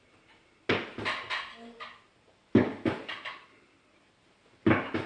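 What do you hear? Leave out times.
Dishes and cutlery clinking and clattering as a dishwasher is unloaded.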